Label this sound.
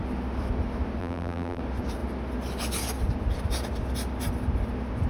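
paper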